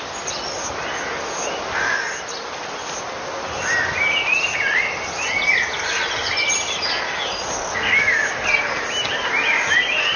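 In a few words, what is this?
birds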